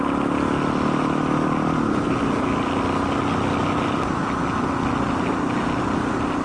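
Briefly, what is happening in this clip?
Suzuki DR650's single-cylinder four-stroke engine running under way, heard from the rider's seat along with wind noise.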